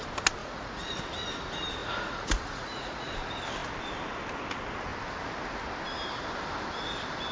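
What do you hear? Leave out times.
Steady rush of flowing river water.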